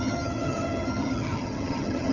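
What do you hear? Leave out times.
Volvo EC210 excavator's diesel engine running steadily under load, with short hydraulic whines, while its bucket digs into a rock stockpile. Loose rock clatters and knocks in several clusters as the bucket scrapes and scoops.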